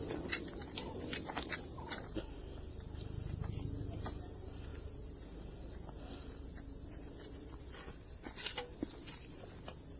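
Steady, high-pitched drone of insects, with scattered footsteps on a dry, leaf-strewn dirt trail.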